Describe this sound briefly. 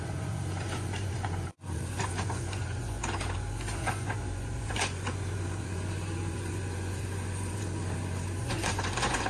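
Hitachi mini excavator's diesel engine running steadily under hydraulic load as the bucket digs soil out of a pit, with occasional clinks and knocks of the bucket against earth and stones.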